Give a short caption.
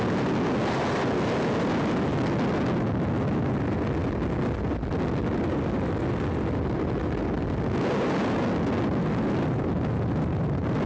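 Loud, steady rush of freefall wind buffeting the skydiver's camera microphone.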